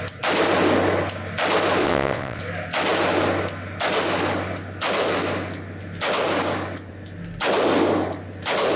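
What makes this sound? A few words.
rifle gunshot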